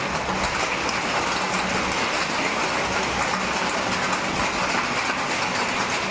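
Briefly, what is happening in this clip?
Heavy downpour with hail, a steady, dense rush of rain and hailstones pelting down without let-up.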